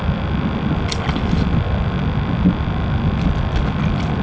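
Wind rumbling steadily on the microphone, with a few faint clicks and one short knock a little past halfway through.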